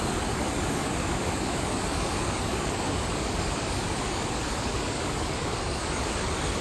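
Whitewater rapids of a river rushing over boulders: a steady, even rush of water.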